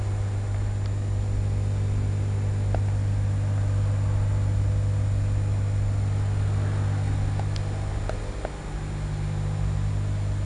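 A steady low hum, with a few faint clicks about three seconds in and again around eight seconds in.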